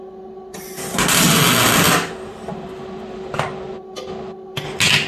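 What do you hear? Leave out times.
Wire-feed (MIG) welder tack-welding a new steel plate onto a Toyota Tacoma's frame.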